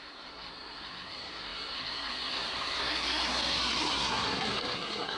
Sound effects > Vehicles
tampere car17
automobile, car, vehicle